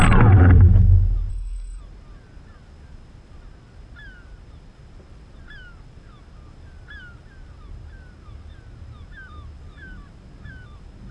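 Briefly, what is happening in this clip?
Multirotor camera drone's motors and propellers whining steadily. As it comes down onto shingle, a few knocks are heard.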